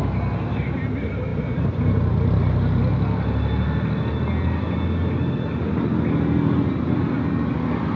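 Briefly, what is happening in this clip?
A procession of motorcycles, Honda Valkyrie flat-six cruisers and V-twin cruisers, rides past at low speed one after another.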